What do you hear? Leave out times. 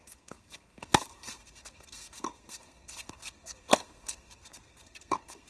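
Tennis rally on a hard court.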